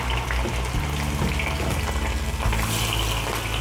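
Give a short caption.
Hilsa fish steaks frying in hot oil in a nonstick frying pan as more pieces are laid in: a steady sizzling hiss with scattered spattering pops.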